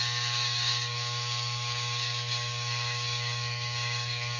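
Corded electric hair trimmer running with a steady buzz as it edges a hairline.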